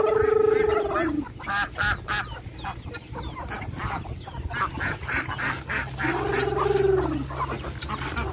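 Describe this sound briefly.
A mixed poultry flock of geese, ducks and chickens calling while feeding, with two long goose honks.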